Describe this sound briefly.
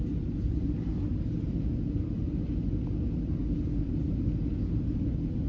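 Steady low rumble inside an NJ Transit Comet V passenger coach standing still at a station, with a few faint clicks.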